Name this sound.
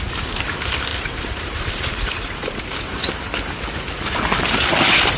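leaf rustling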